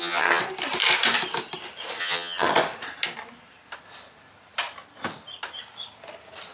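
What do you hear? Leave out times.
Clicks, knocks and scraping of a plastic dipper being handled and stirred while detergent is mixed with water.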